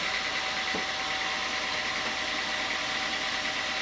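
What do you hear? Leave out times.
Bandsaw mill running and its band blade sawing lengthwise through a large log, a steady mechanical noise with a high whine on top.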